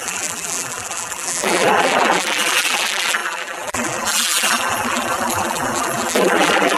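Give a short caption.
Standard Fireworks Galactica flash rockets fired one after another, about six in all. Each gives a short, high hissing whoosh as it launches.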